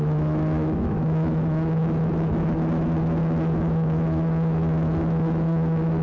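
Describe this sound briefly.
Radio-controlled model speedboat's motor running flat out, loud and close.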